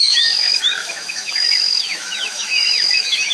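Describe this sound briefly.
Birds calling in a dense mix of chirps and trills.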